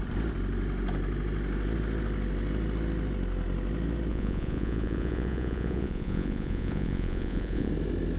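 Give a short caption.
BMW superbike's engine running at a steady note, with a thin steady whine above it and a heavy low rumble.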